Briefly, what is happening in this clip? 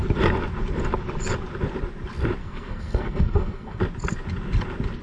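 Small fishing boat at sea: water splashing and slapping against the hull, with irregular knocks.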